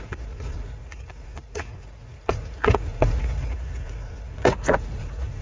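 Plastic packaging tray of an M.2 SSD being opened and handled: a few sharp plastic clicks and knocks, the loudest two close together about three quarters of the way through.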